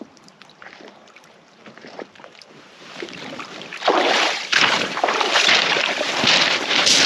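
Pebbles crunching and rattling on a shingle beach: faint scattered clicks at first, then louder, irregular crunches from about three and a half seconds in.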